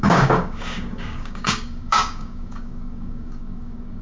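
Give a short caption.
Hard plastic card cases being handled in a plastic bin: a string of sharp clicks and knocks.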